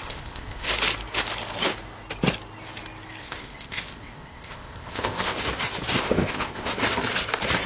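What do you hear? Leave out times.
Plastic packaging bags crinkling and rustling as small parts are unpacked and handled, dense for long stretches.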